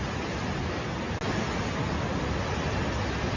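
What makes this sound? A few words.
floodwater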